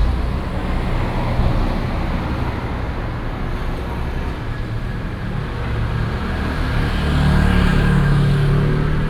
太麻里街74-78號, Tavualje St., Taimali Township - Small town street
Morning street, Traffic sound, Bird cry, Seafood shop, Small town street
Binaural recordings, Sony PCM D100+ Soundman OKM II
Taitung County, Taiwan, 13 April 2018